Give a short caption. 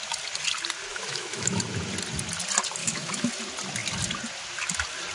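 Shallow water in a plastic crate splashing and trickling as hands scoop up and drop a mass of small fish fingerlings.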